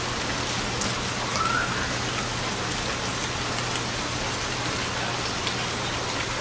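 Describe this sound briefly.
Steady rain falling on trees and foliage, an even hiss with scattered close drops ticking.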